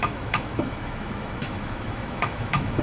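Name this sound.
micro welder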